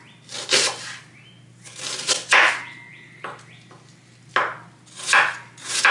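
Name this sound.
knife chopping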